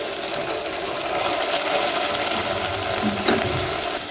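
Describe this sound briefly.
Stuffed maida-dough balls deep-frying in hot oil in a pot.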